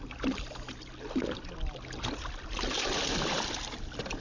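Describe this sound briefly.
Lake water splashing and lapping at the side of a boat as a hooked walleye is handled and grabbed at the surface.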